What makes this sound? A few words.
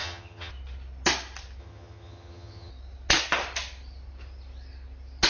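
airsoft pistol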